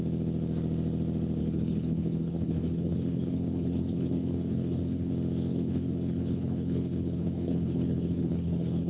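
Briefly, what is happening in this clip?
Infiniti G35's 3.5-litre V6 catching just after being cranked, flaring briefly.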